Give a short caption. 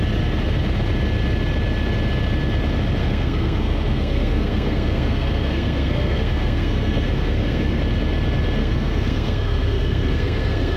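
Helicopter in flight heard from inside the cabin: a loud, steady rumble of the rotor and engine, with a thin, steady high whine over it.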